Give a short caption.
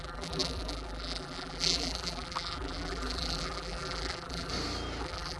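Honda Grom's small 125 cc single-cylinder four-stroke engine running under load through soft sand, its revs rising and falling in slow swells as the rider works the throttle.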